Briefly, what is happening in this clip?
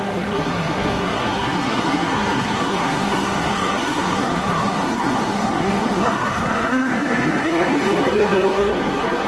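Amtrak Acela Express electric trainset at the platform, its steady hum and rushing air filling the sound.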